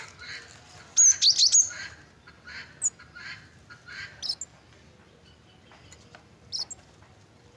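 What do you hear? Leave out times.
Male scarlet-headed flowerpecker (kemade) in breeding condition, calling.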